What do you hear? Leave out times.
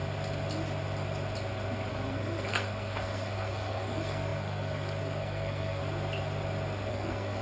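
Steady electrical hum of reef aquarium equipment such as pumps and lights.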